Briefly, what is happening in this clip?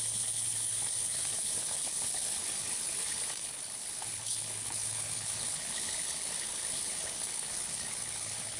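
Microcosm T1B Hero's engine (aeolipile) running: steam hissing from the jets of its spinning brass sphere, with scattered small clicks and a low hum that comes and goes.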